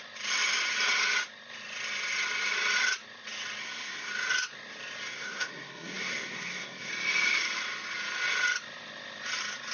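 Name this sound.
wood scraping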